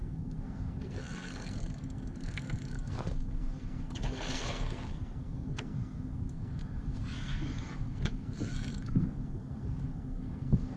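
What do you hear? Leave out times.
Water sloshing and splashing around a plastic fishing kayak as a hooked bluefish thrashes near the surface, with several short splashes over a steady low rumble.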